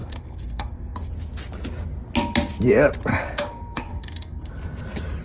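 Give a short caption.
Click-type torque wrench and socket clicking and clinking on the belt pulley bolts of a Harley rear wheel as their 80 ft-lb torque is checked.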